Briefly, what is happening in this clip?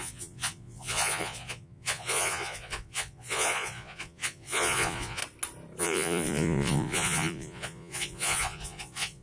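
Honda Beat FI scooter engine with its valve cover off, turned over again and again by the kick-start lever without firing.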